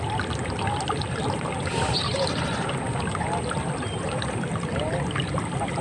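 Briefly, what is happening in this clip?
Shallow rice-paddy water trickling and sloshing faintly as a hand works in the mud at the water's edge.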